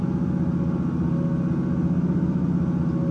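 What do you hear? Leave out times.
Heavy diesel engine running steadily at an even pitch.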